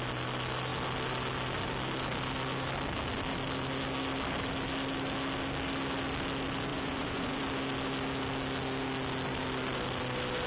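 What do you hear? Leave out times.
Motorcycle engine running steadily at road speed, loud and close to the microphone.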